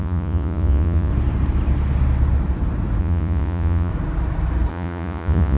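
Steady low outdoor rumble, with wind starting to buffet the microphone in uneven low gusts near the end.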